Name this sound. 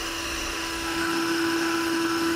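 hum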